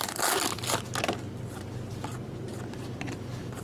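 Foil wrapper of a baseball card pack crinkling as it is pulled open and the cards are slid out, a few rustles in the first second or so.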